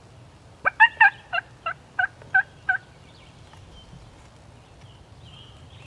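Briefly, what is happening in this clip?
Wild turkey yelping.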